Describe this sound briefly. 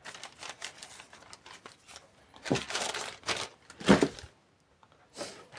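Plastic and paper packaging rustling and crinkling as it is handled, in a few short bursts.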